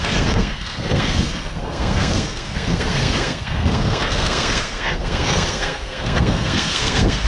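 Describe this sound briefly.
Wind rushing over a skier's camera microphone while skiing downhill, mixed with the hiss and scrape of skis on snow.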